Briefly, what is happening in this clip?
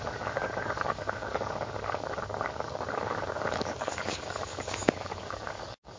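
Water boiling hard in a wok over a wood fire: a steady bubbling hiss with scattered small pops.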